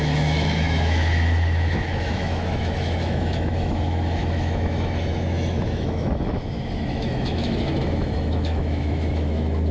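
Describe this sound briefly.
Straight-piped Cat C15 inline-six diesel in a Peterbilt truck, running hard and steady, with its pitch shifting a couple of times.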